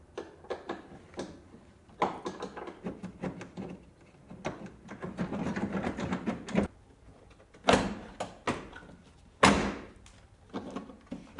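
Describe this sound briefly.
Hand work on a car's headlamp assembly: irregular clicks, knocks and scrapes of tools and hard plastic parts being handled.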